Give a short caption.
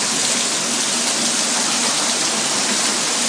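Steady rain falling in a thunderstorm, an even hiss of drops on leaves and surfaces.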